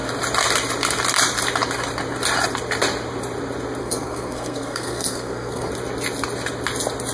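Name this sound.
snack packaging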